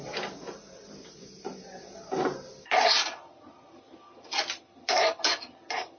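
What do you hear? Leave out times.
Steel ladle scraping and clinking against a small aluminium pan while stirring ingredients frying in oil.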